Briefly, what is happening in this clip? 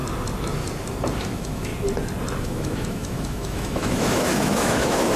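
A clock ticking steadily.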